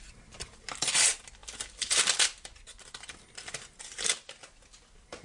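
A shiny Panini sticker packet being torn open and its wrapper crinkled, in short tearing bursts about a second and a half and two seconds in, and a smaller one near the end.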